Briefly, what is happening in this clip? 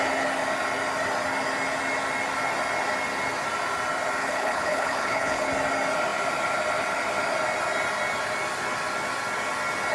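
Handheld blow dryer running steadily on a wet collage journal page to dry the glue, an even whirring blow with a faint steady hum under it.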